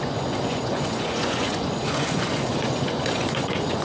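Garden hose spray nozzle running water onto a dyed uniform held over a plastic bucket, a steady hiss of spray, with a few short clicks near the end.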